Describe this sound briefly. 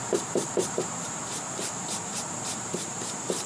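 Paintbrush dabbing and scrubbing paint on sketchbook paper: faint.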